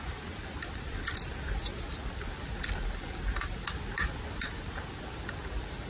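Lock pick working in the keyway of a Miwa U9 lock: a scatter of light, sharp clicks, irregularly spaced, most of them bunched in the middle.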